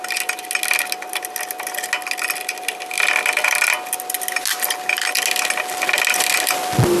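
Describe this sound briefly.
Small clicks, taps and metallic rattles of wire ends and a screwdriver being worked into a variable frequency drive's screw terminal block, in bursts.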